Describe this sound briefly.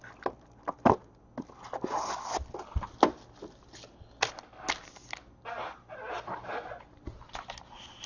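Clear plastic shrink wrap crinkling and tearing as a trading-card hobby box is unwrapped, mixed with sharp clicks and taps as the foil-wrapped card packs are handled and set down in a stack.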